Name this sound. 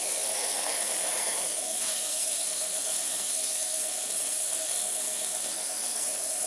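CNC mill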